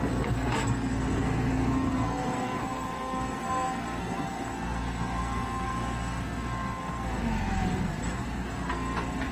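Crawler excavator's diesel engine and hydraulics working while the bucket digs into rocky soil, with a few sharp knocks and scrapes of the bucket about half a second in. The engine note dips briefly under load about seven and a half seconds in.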